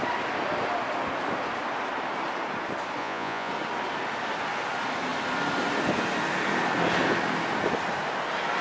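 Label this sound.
road traffic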